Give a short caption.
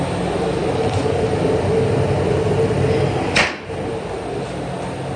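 Steady hum of a Metro-North M8 electric railcar heard inside its small restroom.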